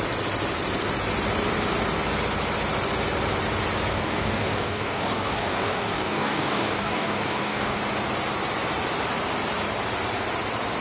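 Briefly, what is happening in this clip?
68-head, six-needle-per-head industrial embroidery machine running, all its needle heads stitching at once in a steady, dense mechanical noise with a faint low hum.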